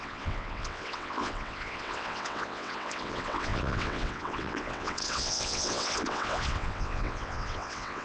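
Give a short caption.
Shallow river water rushing and rippling steadily, with scattered small clicks and low bumps of handling noise.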